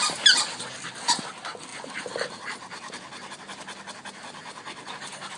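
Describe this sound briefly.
Rottweiler puppy panting on a walk.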